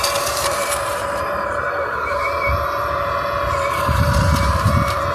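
Hydraulic pump of a 1/14-scale CAT 330F RC excavator whining steadily, its pitch dipping and recovering as the bucket is forced into hard soil. Gritty scraping of the metal bucket in the dirt comes near the start and again about four seconds in.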